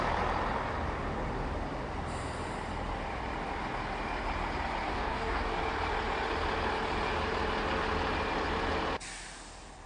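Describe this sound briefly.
Chiltern Class 165 diesel multiple unit running into the platform.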